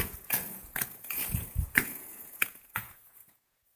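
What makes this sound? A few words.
toy sword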